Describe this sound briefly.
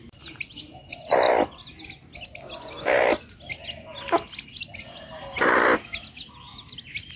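Chicks peeping and a mother hen clucking as they feed, with short, sharp taps scattered throughout.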